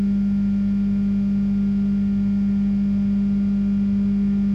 Sound effects > Objects / House appliances
Personal battery powered fan - 1
Subject : A small personal usb c battery powered fan. 4 Bladed about 5cm blade to blade. Date YMD : 2025 July 23 Early morning. Location : France indoors. Sennheiser MKE600 with stock windcover P48, no filter. Weather : Processing : Trimmed and normalised in Audacity.
4-blade, air, buzz, Fan, FR-AV2, hum, humm, Hypercardioid, MKE-600, MKE600, near, noise, Sennheiser, Shotgun-mic, Shotgun-microphone, Single-mic-mono, Tascam